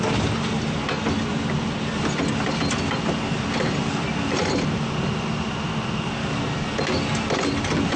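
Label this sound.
excavator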